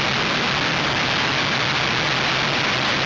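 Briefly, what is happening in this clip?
Multiplex FunJet Ultra model jet's motor and pusher propeller heard from its onboard camera in flight, with heavy wind rush over the airframe.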